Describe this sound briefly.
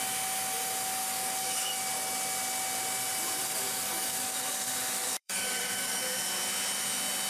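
Busellato CNC machining centre running, its router spindle milling wood under the dust-extraction hood: a loud, steady noise with a few steady high tones.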